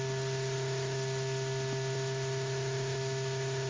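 Steady electrical hum with a faint hiss, the background noise of an old film soundtrack between lines of narration.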